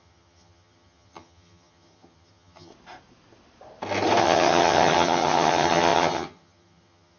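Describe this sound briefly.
Domestic sewing machine stitching a double-folded hem in three runs.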